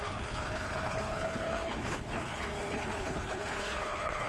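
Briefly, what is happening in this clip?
Tuned Derbi two-stroke supermotard engine revving hard under way.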